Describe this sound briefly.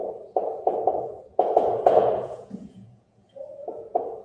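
Dry-erase marker squeaking on a whiteboard as words are written, in a quick series of short strokes.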